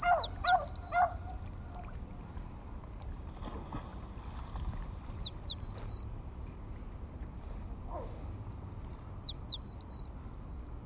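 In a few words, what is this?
bird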